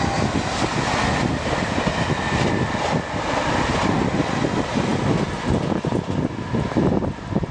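Passenger train passing on a double-track main line, its coaches' wheels running over the rails in a steady loud rush that thins out as the last coach goes by near the end. Wind buffets the microphone.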